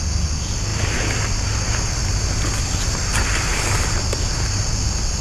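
Steady high-pitched insect chorus in the forest, with bursts of rustling and a sharp click near the end.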